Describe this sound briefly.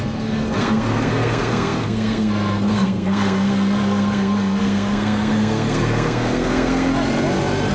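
Nissan 350Z rally car's V6 engine, heard from inside the cabin, running hard at racing revs on a stage. Its pitch shifts with throttle and gear changes.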